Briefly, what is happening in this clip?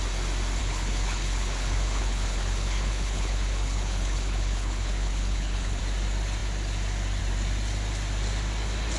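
Dump truck's diesel engine running steadily with a low hum as it creeps forward with the bed raised, spreading a load of stone onto a gravel driveway.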